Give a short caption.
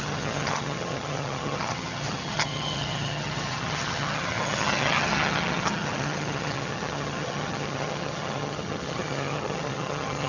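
Motorcycle ride heard from the saddle: the engine running steadily under wind rushing over the microphone, which swells and fades in several surges.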